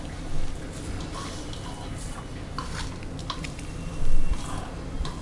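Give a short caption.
A hand squeezing and mixing a moist mix of soaked sago pearls and mashed boiled potato in a stainless-steel bowl.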